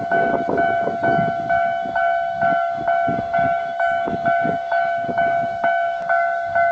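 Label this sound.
railroad crossing bell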